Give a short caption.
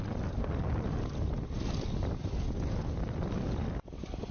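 Wind buffeting the microphone over the rumble of a vehicle moving along a rough dirt road.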